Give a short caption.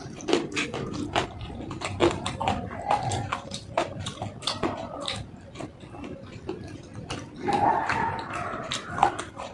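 Close-up chewing and biting of food eaten by hand: a steady run of quick, wet mouth clicks and smacks.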